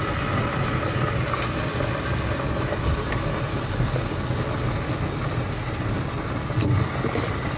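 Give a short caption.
Raw turkey pieces being set one by one into an enamel pot.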